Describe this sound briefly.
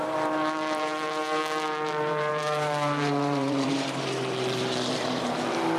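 Christen Eagle aerobatic biplane's propeller and flat-four piston engine running hard overhead.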